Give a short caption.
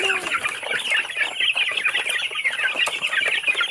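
A flock of Barred Plymouth Rock chicks and hens feeding together: many chicks peeping continuously, with hens clucking now and then.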